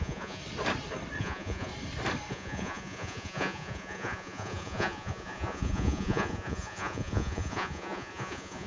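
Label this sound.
steam locomotive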